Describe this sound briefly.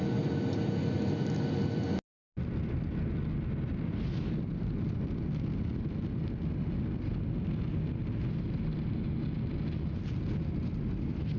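Jet airliner cabin noise at a window seat: a steady roar of engines and rushing air.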